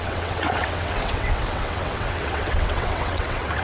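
Outdoor ambience: a low rumble of wind on the microphone, with a few faint scattered ticks.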